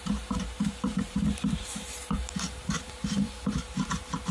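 Hot tip of a plastic welding iron dabbing and scraping on a plastic armrest while melting filler into a hole: a run of short, irregular soft taps, several a second, with a couple of sharper clicks.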